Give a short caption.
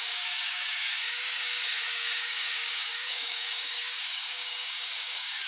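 Electric angle grinder grinding steel bracket plates, a steady high whine with the rasp of the disc on metal.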